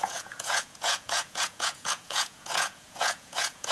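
Palette knife scraping texture paste through a plastic stencil onto a paper journal page: a steady run of short rubbing strokes, about three a second.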